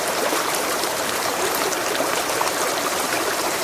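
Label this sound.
running water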